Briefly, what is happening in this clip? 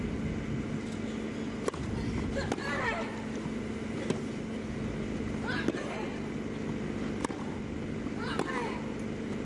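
Tennis rally on grass.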